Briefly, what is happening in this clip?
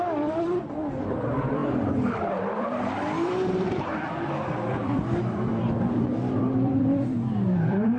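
Drift cars' engines revving hard, the pitch climbing and dropping again and again as the cars slide, over the hiss and squeal of spinning tyres.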